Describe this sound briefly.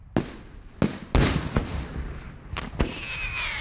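A fireworks display: a rapid, irregular series of sharp bangs from launches and aerial bursts over a bed of crackling.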